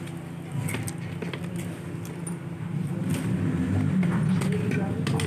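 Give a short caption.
A wooden spoon stirring boiled chickpeas in an aluminium pressure cooker pot, with scattered light knocks and scrapes against the pot.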